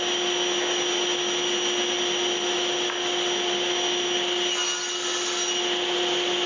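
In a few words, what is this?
table saw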